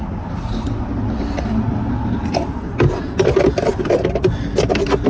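A hand tool clicking and scraping against a screw and the plastic dash trim: a run of irregular sharp clicks and rattles that starts about three seconds in, after a few seconds of low background.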